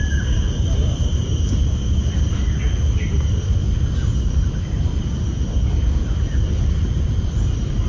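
Insects in the garden vegetation giving a steady, high-pitched drone, over a low rumble of wind and handling on the microphone. A single short knock comes just after the start.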